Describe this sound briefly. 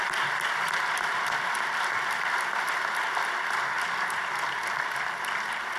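Audience applauding.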